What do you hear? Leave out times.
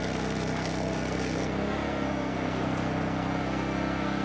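MaXpeedingRods MXR4500i petrol generator engine running steadily.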